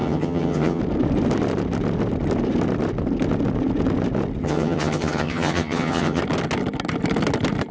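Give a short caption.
Wind buffeting the microphone of a camera on a mountain bike riding fast over a dirt road, with the bike's rolling and rattling over the rough surface.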